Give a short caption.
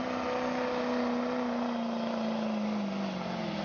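GMC Duramax diesel pickup engine at full throttle under load, pulling a sled.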